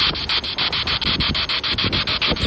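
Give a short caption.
Amplified recorder hiss, choppy with rapid even clicks, over low rumbling gusts of wind on the microphone. This is playback of a recording the investigator presents as a Class A EVP of a voice saying "I'm twelve".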